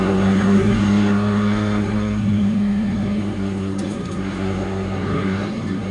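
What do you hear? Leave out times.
Audi RS3 LMS race car's turbocharged 2.0 TFSI four-cylinder under hard track driving, heard from inside the cabin.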